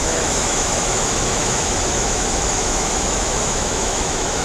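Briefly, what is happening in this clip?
Steady airport-forecourt background noise.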